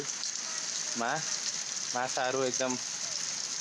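Steady rush of water pouring from a row of spouts into a pool.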